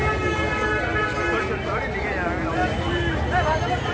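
A horn sounds one steady toot lasting about a second and a half near the start, over the chatter of a dense street crowd, with a short rising-and-falling tone a little later.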